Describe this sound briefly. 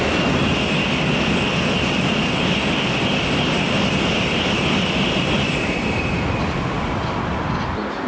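Tokaido Shinkansen train passing at high speed.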